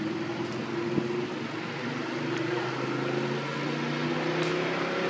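A motor running with a steady low hum over a hiss; its pitch rises slowly in the second half.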